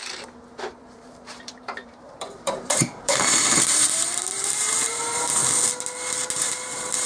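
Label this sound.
welding arc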